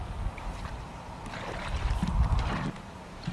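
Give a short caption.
Wind buffeting the camcorder microphone.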